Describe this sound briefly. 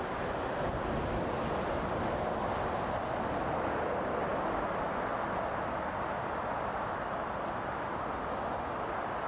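Steady road-traffic noise from lorries and cars passing on a busy dual carriageway: tyre noise and diesel engines, swelling and easing as vehicles go by.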